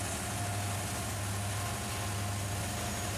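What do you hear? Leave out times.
BNSF diesel-electric freight locomotives running with a steady, deep engine drone as they lead a loaded coal train past at close range.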